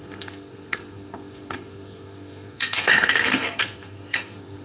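A metal spoon clinking and scraping against a steel bowl while potato bhaji is spooned into it: a few light taps, then about a second of clatter with a metallic ring about halfway through, and one sharp knock shortly after.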